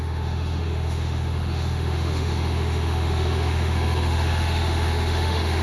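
New Holland 3630 tractor's turbo diesel engine running steadily under load while pulling a heavy disc harrow through wet soil, growing gradually louder as it comes closer.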